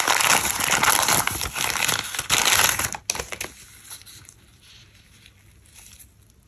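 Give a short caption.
Magnum ice cream bar's metallised plastic wrapper crinkling and tearing as it is pulled open and peeled off.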